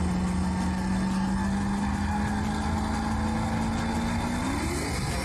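Car engine held at steady revs, then revving up quickly about four and a half seconds in.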